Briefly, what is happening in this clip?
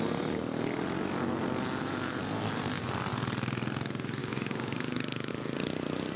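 Classic motocross bikes racing, several engines overlapping and rising and falling in pitch as the riders rev through the track.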